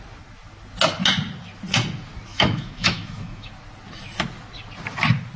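Wooden abacus beads being flicked and clacking together as someone works sums, in sharp irregular clicks that begin about half a second in.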